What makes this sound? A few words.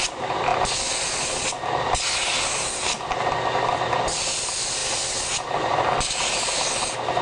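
drum sander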